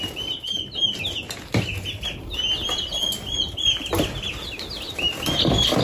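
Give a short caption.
A brood of five-day-old chicks peeping without pause, many short high cheeps overlapping.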